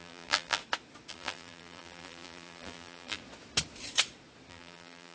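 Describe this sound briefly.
Wood cooking fire crackling.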